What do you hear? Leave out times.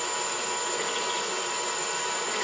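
9x20 metal lathe's treadmill-motor spindle running fast with a steady high-pitched whine while the CNC-fed carriage takes a light turning pass on a hardened bolt.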